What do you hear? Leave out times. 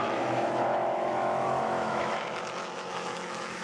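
A pack of Pro Truck race trucks running at full throttle around an oval.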